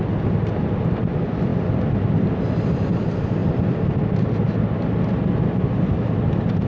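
Steady engine and tyre noise heard inside the cab of a truck driving along a wet road, with a small tap about a second in.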